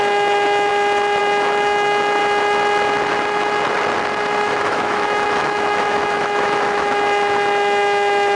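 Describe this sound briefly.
Stryker F-27B electric flying wing's motor and pusher propeller in flight, heard from the onboard camera: a loud, steady high whine at nearly constant pitch, over a rush of air.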